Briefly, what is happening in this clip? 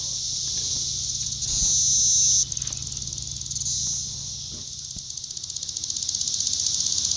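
Magicicada cassini periodical cicadas buzzing: a steady high-pitched chorus.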